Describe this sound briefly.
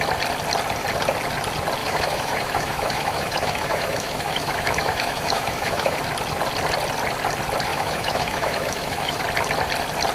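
Kelkay Bunny Bubbling Brook garden water feature running: thin streams of water trickle down its rock tiers and splash into the small pools below, a steady, even trickling.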